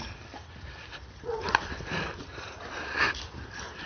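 Boxer dogs jumping and scuffling as they play with a balloon, with a few short bumps as it is batted about.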